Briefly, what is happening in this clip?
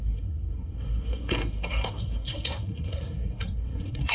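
Scattered clicks and knocks of metal hardware being handled while leads are connected to the battery terminals.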